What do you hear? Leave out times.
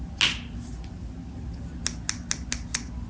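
Small sharp clicks of a diamond painting drill pen tapping resin drills onto the canvas.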